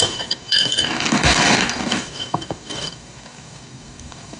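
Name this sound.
cereal pouring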